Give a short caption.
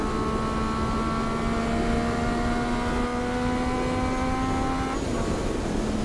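Triumph Street Triple 675's inline three-cylinder engine running at highway speed, with wind noise.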